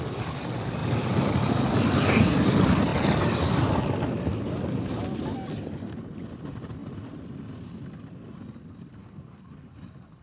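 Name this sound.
dog sled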